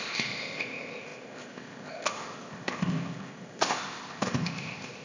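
Badminton rally: sharp cracks of rackets striking the shuttlecock, about four strokes one to two seconds apart, with low thuds of players' feet on the court.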